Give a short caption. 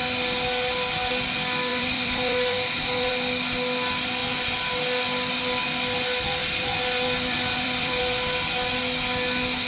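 CNC router spindle running with a steady high whine while its small carving bit mills a relief into a wooden panel.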